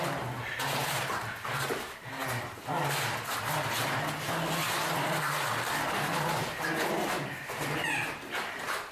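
Two dogs making excited noises as they jump and scramble about on a rug, with a low, wavering sound running under most of it.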